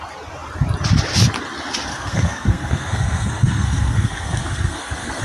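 Wind buffeting the microphone in uneven gusts from about half a second in, with a few sharp handling knocks soon after, over the faint rush of the river.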